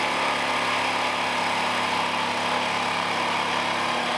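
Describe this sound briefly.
Cordless jigsaw cutting a sink opening through a wooden countertop, running steadily with shifts in pitch.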